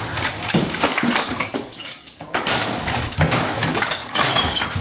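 A rapid clatter of sharp knocks and crashes, with a short lull about two seconds in.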